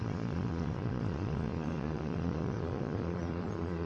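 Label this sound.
engine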